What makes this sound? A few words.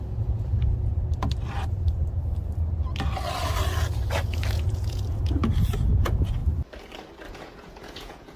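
window brush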